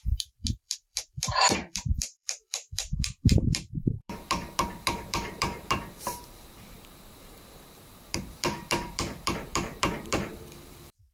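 Runs of quick, sharp taps and clicks, about five a second, with a few dull knocks. This is the wooden handle being fitted onto the screwdriver blade and clamped in a bench vise.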